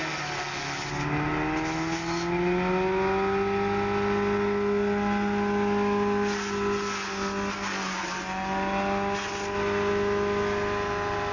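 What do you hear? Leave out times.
Grass chopper driven by a 1 HP electric motor, running with a steady hum and the hiss of its blades chopping elephant grass.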